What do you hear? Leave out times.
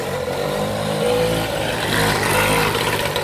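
Small two-stroke moped engine revving as the moped is ridden off.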